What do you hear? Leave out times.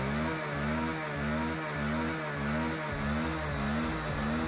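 Hero Splendor Plus BS6's 97 cc single-cylinder fuel-injected engine running.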